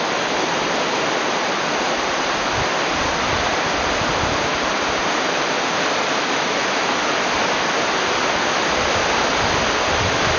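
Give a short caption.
Steady rushing of the Gave river's current flowing below the bridge, with a few brief low thumps at intervals.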